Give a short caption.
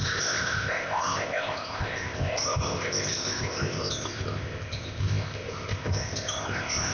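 Sounds of a basketball game on a hardwood court in a large gym: a ball bouncing, many short high-pitched sneaker squeaks, and the mixed voices of players and onlookers.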